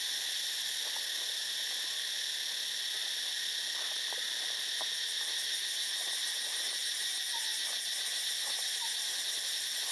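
Dense, steady chorus of forest insects, a high-pitched pulsing hiss filling the background. Near the end a short falling call cuts in once.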